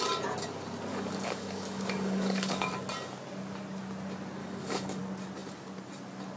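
Light metallic clinks and taps, one early on ringing briefly, from metal knocked about while Labrador puppies play and mouth at a hand; a low steady hum runs underneath.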